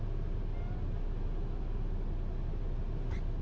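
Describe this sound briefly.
Freightliner dump truck's diesel engine idling steadily, heard from inside the cab. A few short clicks come through it.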